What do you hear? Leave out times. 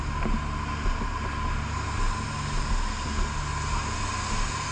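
Fire pumper truck's engine running steadily.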